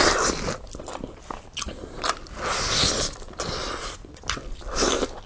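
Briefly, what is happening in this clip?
A person biting and chewing chicken curry and basmati rice eaten by hand: a series of separate bites and chews.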